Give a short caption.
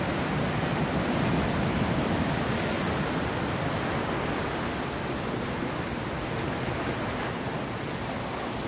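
Ocean surf breaking against rocks and washing up a rocky sand cove: a steady rush of water that rises and eases slowly as the waves come in.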